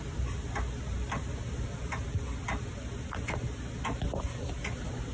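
Howard Miller Earnest wall clock's pendulum movement ticking, faint and even at about one and a half ticks a second, with a few sharper clicks about four seconds in.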